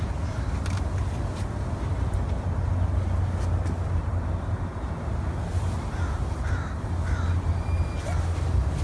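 Steady low wind rumble buffeting the microphone, with a few faint short bird calls about two-thirds of the way through.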